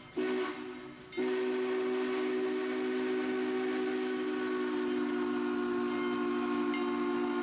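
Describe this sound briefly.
Steam locomotive No. 4501's chime whistle blowing the grade-crossing signal as it approaches.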